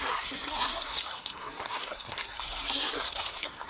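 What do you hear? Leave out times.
Kayak paddle strokes: water splashing and dripping off the blades in irregular surges.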